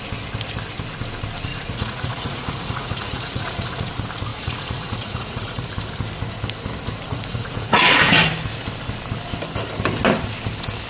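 Paneer and capsicum curry, thinned with water, bubbling and sizzling steadily in a pan, with a steel ladle clattering against the pan once loudly about seven and a half seconds in and once more, lighter, about two seconds later as it is stirred.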